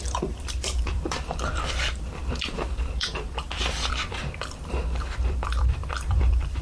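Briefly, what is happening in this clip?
Close-up eating sounds of two people at a meal of spicy beef soup and side dishes: chewing and crunching, with many scattered sharp clicks through the whole stretch.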